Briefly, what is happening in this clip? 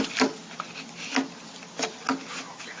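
Irregular sharp plastic clicks and knocks of a BlackBerry phone being handled while its battery is put back in.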